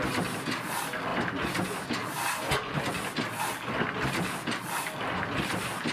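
An engine running steadily, with a repeating beat in its sound.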